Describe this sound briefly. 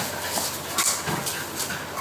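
Two whippets play-fighting, making faint dog noises throughout.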